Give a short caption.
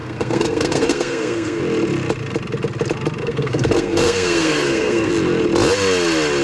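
Off-road enduro motorcycles revving as they ride past, their engine pitch rising and falling. Several bikes are often heard at once.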